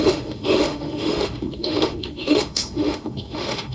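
Close-up mouth chewing of crunchy ridged potato chips (honey mustard Ruffles), a run of repeated crunches with a few sharper cracks.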